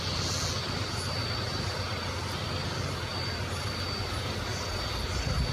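Forest ambience: a steady low rumble under a continuous high-pitched whine, with faint short bird chirps now and then.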